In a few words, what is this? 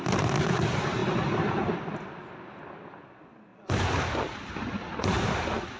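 fireworks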